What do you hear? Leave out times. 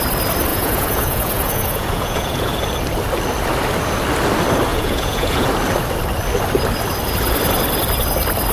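Steady rush of flowing water, like a stream.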